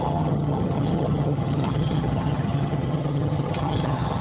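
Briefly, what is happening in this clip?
A motorcycle engine running steadily.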